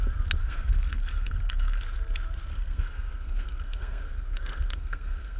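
Wind buffeting a GoPro's microphone as a low rumble, with scattered short, sharp clicks and knocks.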